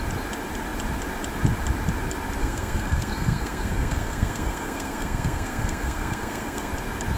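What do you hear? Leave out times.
Prego air fryer running, its mechanical timer dial ticking steadily as it counts down the cooking time over the steady tone of the fan. A gusting low rumble of wind on the microphone runs underneath.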